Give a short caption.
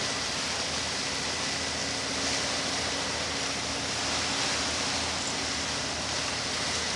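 Steady wash of sea waves on a rocky shore, an even hiss with no pauses.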